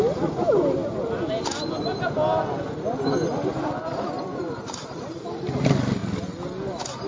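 Trials motorcycle engine running low and being blipped as the rider picks his way through the section, under the chatter of spectators. A few sharp clicks, typical of a stills-camera shutter, cut through.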